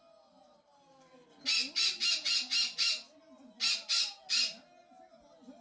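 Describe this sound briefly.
A small conure squawking.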